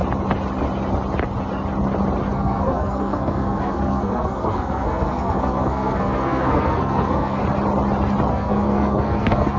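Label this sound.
motorbike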